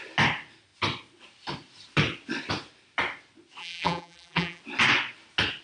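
An inflated sport ball bounced repeatedly on the floor during bouncing sit-ups, sharp hits about twice a second.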